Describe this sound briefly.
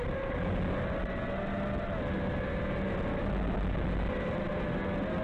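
FPV quadcopter's motors and propellers buzzing continuously, the pitch wavering up and down with the throttle as it flies.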